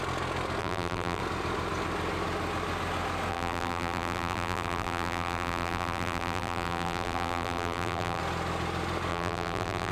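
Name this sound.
diesel engine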